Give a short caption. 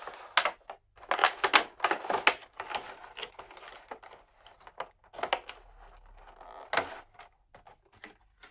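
Clear plastic blister packaging crackling and clicking in irregular bursts as an anime figure is pried out of its tray, which holds it tightly.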